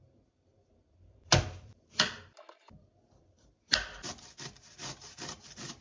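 A courgette being grated on a stainless steel grater into a glass bowl: quick rasping strokes, about four a second, that stop abruptly and start again near the end. Two sharp knocks come before the grating.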